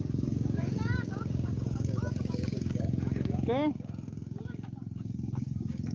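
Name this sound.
engine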